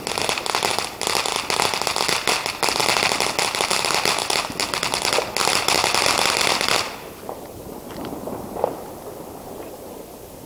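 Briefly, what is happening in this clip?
A ground firework burning on the road.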